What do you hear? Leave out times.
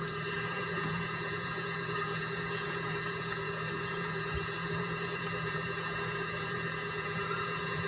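A steady machine drone holding several fixed tones, unchanging in pitch and level, as from a motor or engine running at constant speed.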